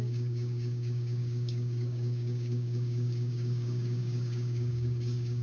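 A steady low hum with a few even overtones above it, dropping a little in level near the end.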